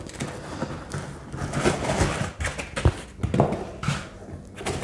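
Hands pulling foam packing pieces and a white cardboard box out of a shipping carton: irregular scuffing and rubbing of foam and cardboard, with a few light knocks about three seconds in.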